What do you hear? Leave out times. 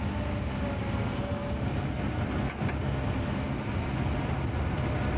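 A 20-tonne-class hydraulic excavator's diesel engine and hydraulics running steadily under load while the boom and bucket work, heard from the cab: a constant heavy rumble with a few steady tones that fade in and out.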